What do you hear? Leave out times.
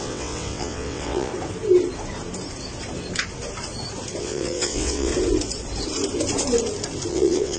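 Many young red domestic pigeons cooing together, low overlapping coos that go on without a break, with a few sharp clicks among them.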